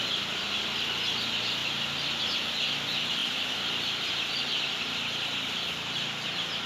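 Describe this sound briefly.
Hundreds of six-day-old broiler chicks peeping all at once in a dense, continuous chorus, over a steady low mechanical hum.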